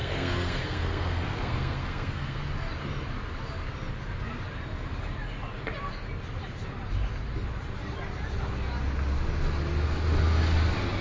Wenlin Rd., Shilin Dist. - on the roadside
Standing on the roadside, Traffic Noise, Broadcast audio shop, The pedestrian, Binaural recordings, Zoom H6+ Soundman OKM II
Shilin District, Taipei City, Taiwan, November 2013